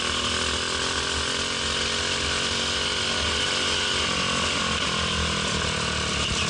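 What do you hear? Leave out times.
Briggs & Stratton LO206 single-cylinder four-stroke kart engine running under race load, heard from onboard the kart, its revs rising and falling again and again through the corners.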